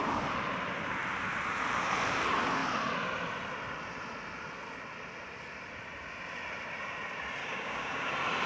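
Cars passing on a nearby road, a broad rush of tyre and engine noise that swells about half a second in, fades in the middle and grows loudest near the end as another car draws close.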